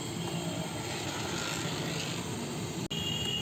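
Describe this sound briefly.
Hot oil sizzling steadily in a large iron kadai as batter fritters (bara) deep-fry, over street traffic noise and background voices.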